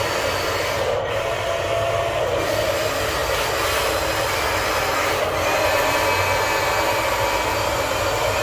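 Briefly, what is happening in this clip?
Electric motors of a remote-control toy excavator whirring steadily as it tracks through sand and works its arm, the whine wavering slightly in pitch.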